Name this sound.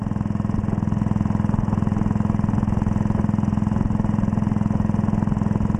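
motorcycle engine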